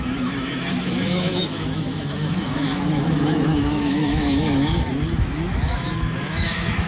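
Motocross dirt bike engines revving up and down as riders race around the dirt track.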